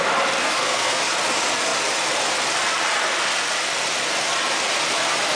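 Go-kart engines running steadily as a dense, even drone in an enclosed concrete garage.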